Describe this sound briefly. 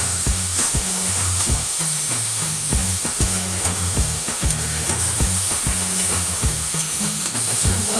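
Whole mung beans frying in oil in a metal kadai, sizzling steadily while a metal spoon stirs and scrapes them, with many sharp clicks of the spoon against the pan.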